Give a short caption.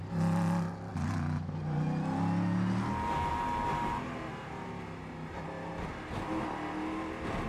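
Endurance race cars' V8 engines at racing speed.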